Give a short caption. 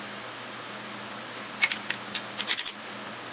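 Sharp little clicks of painting tools being handled: a single click.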